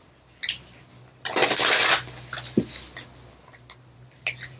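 A deck of reading cards being handled: a brief rustling shuffle about one and a half seconds in, then a few light clicks of cards.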